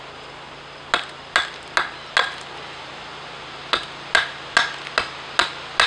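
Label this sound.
hatchet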